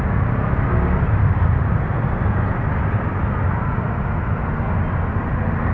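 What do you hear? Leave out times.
Steady street background noise: a continuous low rumble with no distinct events.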